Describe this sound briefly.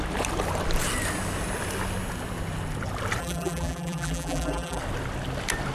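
Wind on the microphone and small waves lapping along a rocky lake shore.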